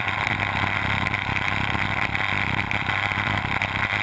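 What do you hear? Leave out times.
Twin Mercury OptiMax two-stroke outboard engines running steadily at racing speed, heard from the boat's stern, mixed with a constant rush of wind and spray.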